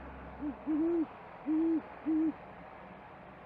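Great horned owl hooting: a deep four-note hoot, a short first note followed by three longer ones, over about two seconds.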